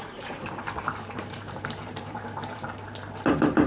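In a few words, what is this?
water tap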